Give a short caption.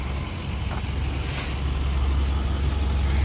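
Idling fire apparatus and emergency vehicles, a steady low rumble.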